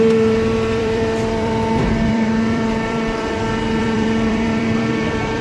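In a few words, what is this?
baler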